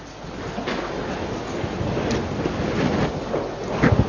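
A congregation getting to its feet: a dense rustle of clothing, shuffling and seat noise that builds up steadily.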